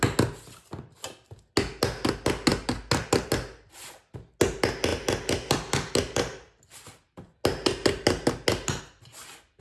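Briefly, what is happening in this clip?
Small hammer rapidly striking the stamped steel frame of a speaker, bending it inward.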